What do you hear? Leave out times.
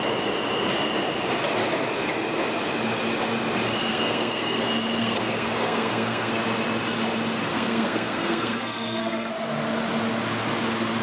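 New York City subway R160 train running into an underground station and braking to a stop: a loud rush of wheel and track noise with clacking over rail joints.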